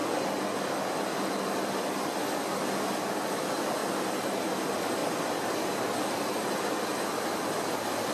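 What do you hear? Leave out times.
A ship's diesel generator engines running in the engine room: a loud, steady mechanical din with a few constant tones over it.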